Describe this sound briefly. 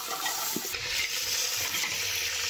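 Spiced pieces of buffalo leg frying in an open aluminium pressure cooker.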